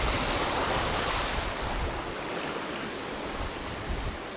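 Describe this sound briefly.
Sea waves washing onto the shore.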